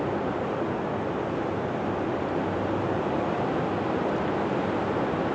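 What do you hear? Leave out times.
Steady, even rushing noise that does not change, with no voices or other distinct sounds.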